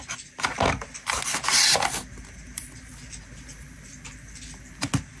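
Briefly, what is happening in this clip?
Close-up handling of paper and washi tape: tape strips pressed and smoothed onto a journal page, with paper scraping, crinkling, tearing and small taps in irregular bursts.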